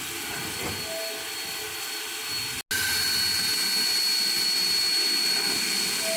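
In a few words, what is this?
steam locomotive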